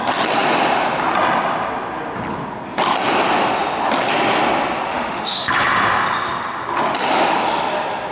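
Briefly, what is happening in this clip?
Racquetball rally: about a dozen sharp cracks of the ball off the racquets and the court walls, each ringing on in the enclosed court, with a few short high squeaks of shoes on the hardwood floor.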